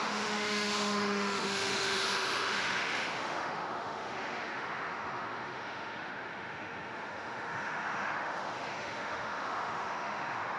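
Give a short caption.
Aircraft engine noise from a plane in flight.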